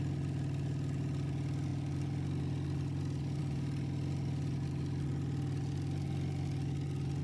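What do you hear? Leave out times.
A boat engine running steadily at one unchanging speed.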